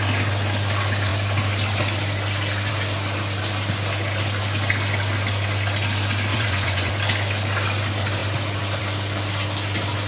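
Water running steadily into a fish pond, a constant rush with a steady low hum underneath.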